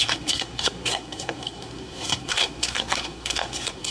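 A deck of tarot cards being shuffled by hand: irregular light clicks and flicks of the cards, coming thicker in the second half.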